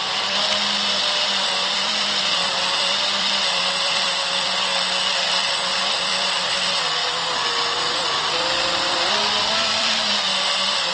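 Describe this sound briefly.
FPV racing quadcopter's brushless motors and propellers whining in flight, recorded by the camera on board; the pitch keeps rising and falling as the throttle changes.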